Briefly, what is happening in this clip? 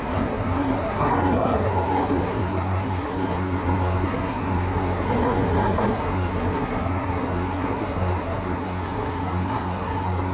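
JR Hokkaido 733 series electric multiple unit running at a steady speed, heard from inside the car: a steady hum from the traction equipment over the rolling noise of wheels on rail.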